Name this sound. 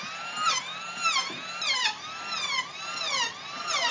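power tools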